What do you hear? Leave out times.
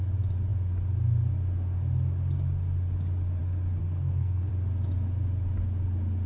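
A few sparse, faint computer mouse clicks, about five, over a steady low hum.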